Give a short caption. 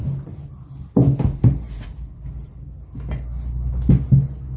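Hands mixing and working picarón dough of sweet potato, squash and flour in a bowl: irregular dull thuds and knocks with a few sharper clicks.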